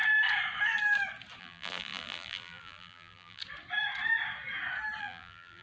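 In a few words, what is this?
rooster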